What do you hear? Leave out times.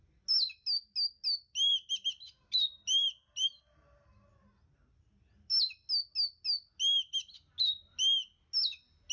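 Orange-headed thrush singing.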